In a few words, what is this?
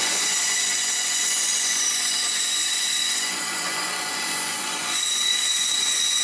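band saw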